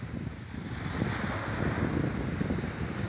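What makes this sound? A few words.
waves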